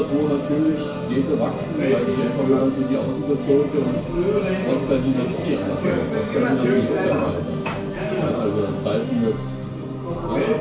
Wels, Österreich - bierbeisl
bierbeisl wels bahnhof
1 February, 22:53